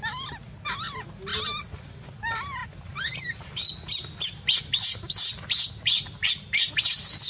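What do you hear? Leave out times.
Baby macaque crying in distress.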